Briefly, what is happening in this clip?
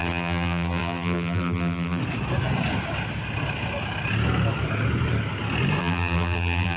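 Mahindra Bolero jeep's engine running as the jeep is driven slowly on a gravel road.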